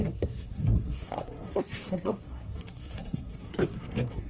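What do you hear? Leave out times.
A freshly caught jack flopping on a fiberglass boat deck: a steady run of irregular slaps and thumps.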